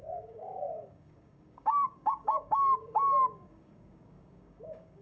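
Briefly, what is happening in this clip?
Zebra dove (perkutut bangkok) singing: soft, rolling, trilled coos.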